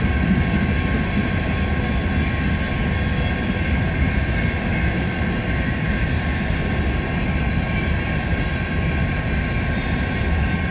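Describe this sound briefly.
Empty coal hopper cars of a freight train rolling past: a steady rumble of steel wheels on rail, with a thin steady whine riding over it.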